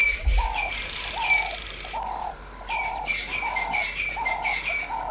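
Wildlife ambience: birds chirping high over a lower call that repeats about twice a second, with a short lull a little past the middle.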